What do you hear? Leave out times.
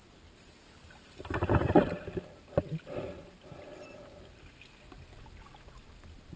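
Muffled underwater noise.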